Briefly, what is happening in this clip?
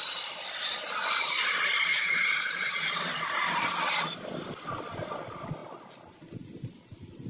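Belt grinder grinding rust off a steel sword blade: a loud abrasive hiss with a high ringing whine from the steel on the belt.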